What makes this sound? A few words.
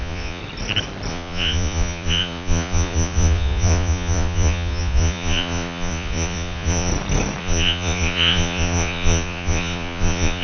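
cricket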